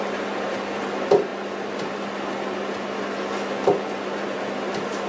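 Steady room hum and hiss, broken by two short soft knocks about two and a half seconds apart.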